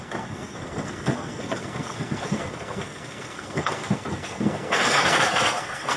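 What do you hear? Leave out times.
Arrow mine train roller coaster heard from the front seat: the cars rattle loudly along the steel track, go quieter while the train climbs the chain lift.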